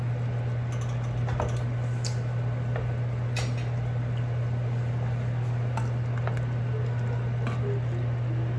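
A wooden spatula stirs a skillet of simmering cream sauce, and pasta boils in a pot beside it, with scattered clicks and taps of utensils against the pans. A steady low hum runs underneath.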